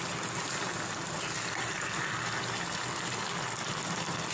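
Chicken and potato curry gravy simmering in a pan, a steady bubbling hiss, with one sharp tap of the metal spatula against the pan about two seconds in.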